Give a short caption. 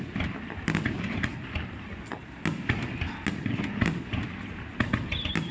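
Fireworks display: a dense, continuous run of aerial shells bursting with sharp cracks and booms.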